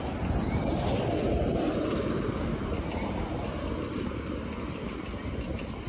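Steady rushing wind on the microphone and road rumble from a bicycle being ridden along pavement.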